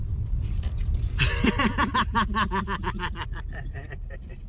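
A car driving, heard from on board: a steady low rumble of engine and road noise. A pitched sound with a quick pulsing pattern comes in about one and a half seconds in and fades toward the end.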